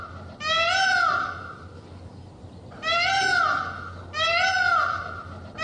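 A cat meowing over and over: about four meows, each a little under a second long, rising then falling in pitch.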